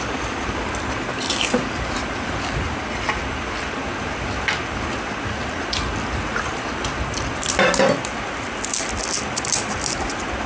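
Eating golgappas (pani puri): hollow puri shells being cracked open and eaten with the spiced water, a few scattered short crunches and wet slurps over steady background noise, the loudest about two-thirds of the way through.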